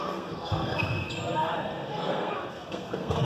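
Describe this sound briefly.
Badminton doubles rally: racket strikes on the shuttlecock and shoe thuds on the wooden court, echoing in a large gym hall, over indistinct voices.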